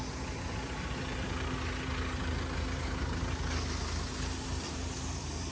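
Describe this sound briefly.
Britten-Norman Islander's twin piston engines and propellers running at low power on the ground, a steady drone with a held hum, heard from inside the cabin.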